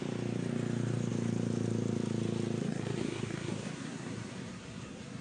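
A motor vehicle's engine running close by, a steady low hum that is loudest about one and a half seconds in and then slowly fades.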